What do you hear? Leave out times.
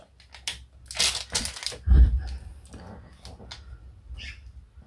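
Clear photopolymer stamps being peeled off and handled on their plastic carrier sheet: crinkling and ticking of thin plastic in several short clusters.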